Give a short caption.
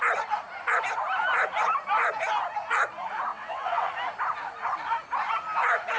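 A pack of boar-hunting dogs barking and yelping rapidly and without let-up, many voices overlapping.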